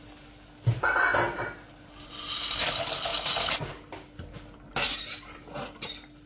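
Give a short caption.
A frying pan and utensils clanking on the stove.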